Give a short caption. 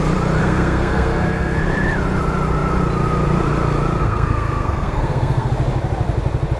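Suzuki Raider 150 Fi's single-cylinder four-stroke engine running as the bike is ridden.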